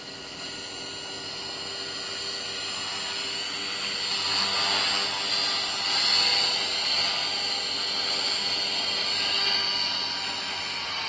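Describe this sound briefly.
Align T-Rex 450 electric RC helicopter with a high motor and rotor whine that grows louder as it comes in close and sets down.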